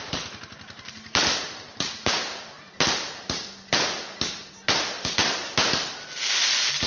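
Fireworks going off overhead in quick succession, a sharp bang about every half second. There is a stretch of crackling about half a second in, and a fizzing hiss near the end.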